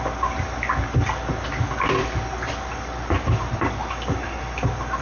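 Wooden spoon stirring a caustic-soda soap-gel mixture in a plastic bucket: faint, irregular soft taps and clicks of the spoon against the bucket, a few to the second.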